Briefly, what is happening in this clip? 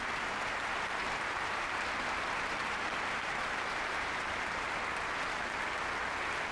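Concert audience applauding.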